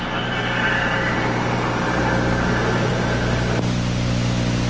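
Road roller's engine running steadily as it works over fresh asphalt. A little under four seconds in, the sound cuts sharply to a tractor loader's engine with a steady low drone.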